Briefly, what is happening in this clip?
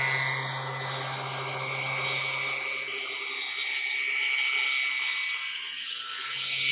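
CNC router running with its saw-blade aggregate head spinning, a steady high whine over a hiss as the head travels across the table.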